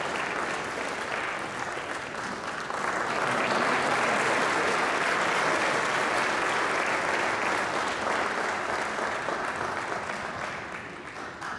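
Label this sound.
applause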